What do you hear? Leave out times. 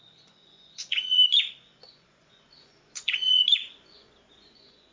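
Prinia (prenjak) calling loudly.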